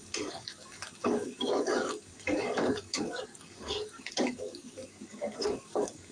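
Metal spatula scraping and clinking against an iron wok as sliced onions and green chillies are stirred, over a steady sizzle of frying oil. The strokes come irregularly, several a second. The onions are being fried toward golden.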